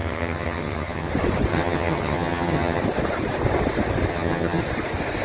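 North Sea surf washing up a sandy beach, with wind buffeting the microphone in irregular low gusts that grow stronger about one and a half seconds in.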